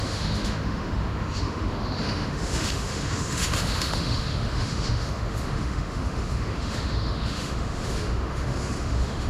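Small birds chirping in short, rapid runs of high notes several times, over a steady low rumble.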